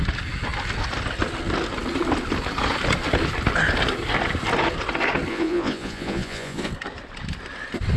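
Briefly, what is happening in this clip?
Mountain bike riding fast down a dirt trail: knobby tyres rolling and skidding over dirt and rocks, the bike clattering over bumps, with wind buffeting the microphone.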